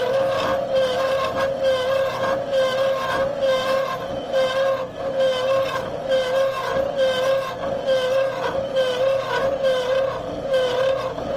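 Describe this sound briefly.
Milling machine's 3/16-inch milling cutter cutting a tooth slot into hard 4140 steel at a slow feed.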